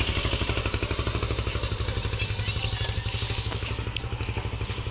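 Yamaha FZ-S motorcycle's single-cylinder engine running with an even pulsing beat as the bike pulls away, a little fainter near the end.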